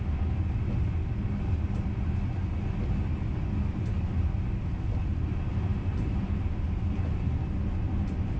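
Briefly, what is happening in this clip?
NS Intercity train running steadily along the track, heard from inside the driver's cab: an even low rumble of wheels and running gear on the rails, with a few faint ticks.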